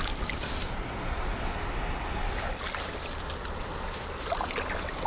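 Wind rumbling on the microphone out on the water, with a few light clicks and knocks of handling on a kayak, most of them near the start and another about three seconds in.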